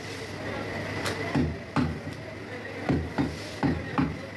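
Butcher's cleaver chopping goat meat and rib bone on a wooden tree-stump block: about seven sharp chops at uneven spacing, in two quick groups.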